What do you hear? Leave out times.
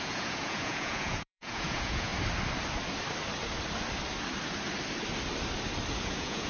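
Waterfall falling onto a rocky pool: a steady rush of falling water.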